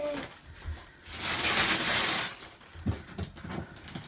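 Christmas wrapping paper rustling and crinkling for about a second, followed by lighter rustles and small knocks as wrapped presents are handled.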